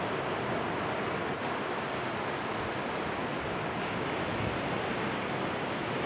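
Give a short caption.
Small surf breaking and washing up a sandy beach, a continuous steady wash of waves.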